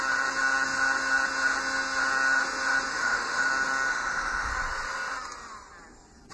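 Wagner heat gun running, its fan motor giving a steady hum with a whine. About five seconds in it is switched off and winds down, leaving a few faint taps.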